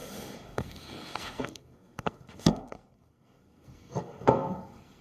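Hands handling a clear plastic model-car display case on a wooden table: a rustling, sliding noise, then several sharp clicks and knocks of plastic against wood, the loudest near the middle.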